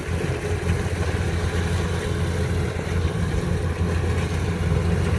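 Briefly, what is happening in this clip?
Kubota DC-105X combine harvester's diesel engine running steadily under load as it cuts rice, its drone growing louder as the machine comes close.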